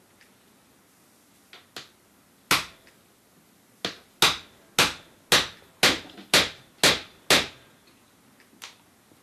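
A hammer drives a steel punch onto a copper cable lug resting on the anvil of a bench vise, crimping the lug onto a battery cable. A few light taps come first, then one hard strike about two and a half seconds in, then seven sharp metal-on-metal blows at about two a second.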